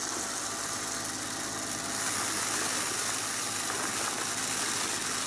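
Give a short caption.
Upright vacuum cleaner running steadily with its motor whine as it is pushed over carpet, with scattered sharp clicks and rattles as pieces of debris are sucked up through the brushroll.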